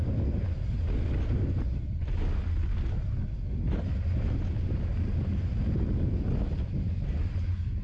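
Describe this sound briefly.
Wind buffeting the microphone of a mountain bike's action camera as it rides fast down a dirt singletrack, a steady low rumble mixed with the noise of the tyres rolling over dirt.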